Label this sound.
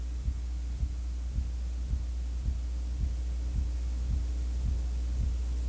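electrical hum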